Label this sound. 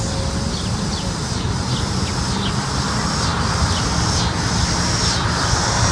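honeybees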